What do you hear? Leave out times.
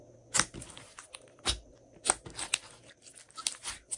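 Hands squeezing and stretching glossy slime: irregular sticky pops, clicks and crackles that come in clusters, with short pauses between them.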